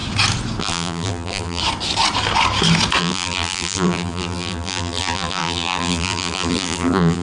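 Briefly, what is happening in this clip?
Small scissors snipping paper into pieces over and over, at an irregular pace, with paper rustling and rubbing between the cuts.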